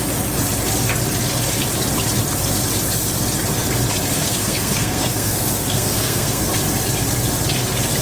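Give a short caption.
Kitchen tap running steadily, its stream splashing over pufferfish pieces being rinsed in gloved hands.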